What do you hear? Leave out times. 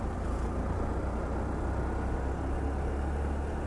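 Motorcycle engine running steadily while riding, a deep continuous rumble mixed with road noise.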